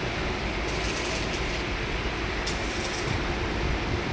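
Steady mechanical hum, with two short bursts of hiss about one second and three seconds in.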